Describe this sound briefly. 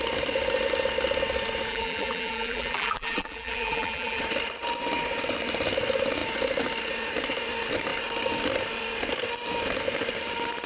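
Electric hand mixer beating chocolate cake batter in a glass bowl: a steady motor whine with scattered clicks of the beaters.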